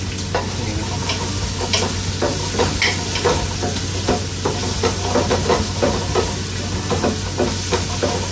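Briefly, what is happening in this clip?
Onions and garlic sautéing in hot oil in a pot, sizzling while a wooden spoon stirs and knocks against the pot.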